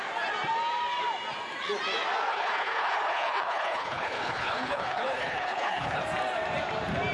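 Football stadium crowd noise: many voices shouting and cheering together at a goal, a steady, dense din.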